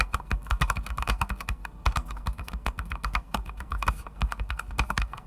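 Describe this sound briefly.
Fast, continuous typing on a Nimbleback NB681 mechanical keyboard with Gateron Yellow Pro linear switches and Mars doubleshot PBT Cherry-profile keycaps: a dense, unbroken run of keystroke clacks.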